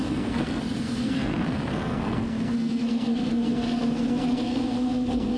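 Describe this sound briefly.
Traxxas Aton quadcopter's brushless motors and propellers humming steadily at a constant pitch, heard close up from a camera mounted on the drone.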